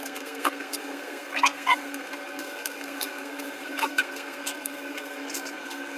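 Close-up mukbang eating sounds: wet clicks, smacks and squelches of chewing and of fingers picking through fish head and rice, a few at a time, over a steady hum. The loudest come about one and a half seconds in, two close together.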